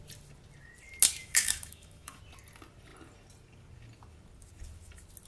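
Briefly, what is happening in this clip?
Shells of roasted, salted in-shell sunflower seeds being cracked open close to the microphone.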